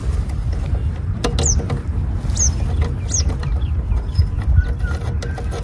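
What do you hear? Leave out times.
Small clicks and scrapes from hands and an Allen key working the nut that holds a motorcycle exhaust's dB killer, with a bird chirping several times, short falling chirps.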